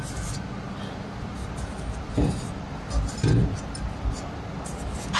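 Hands handling the bare shaft of an air-conditioner indoor fan motor: two small knocks about two and three seconds in, the second the louder, and a short scrape near the end.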